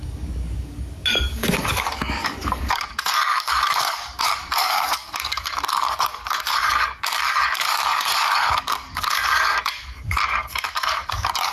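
Toy cars being handled in a cardboard box: dense rattling, clattering and scraping of plastic and die-cast bodies against each other and the cardboard. It starts about a second in and eases off near the end.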